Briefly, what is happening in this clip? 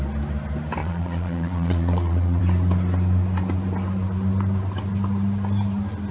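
A steady low motor hum, like an engine running at a constant speed, with a few faint scattered clicks over it.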